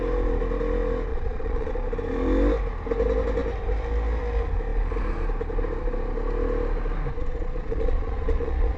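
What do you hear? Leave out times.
Dirt bike engine running at low speed on a rocky trail, its note wavering up and down with the throttle. Clatter from the bike over rocks.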